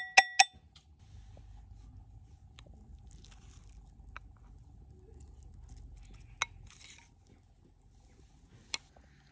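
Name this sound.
kitchenware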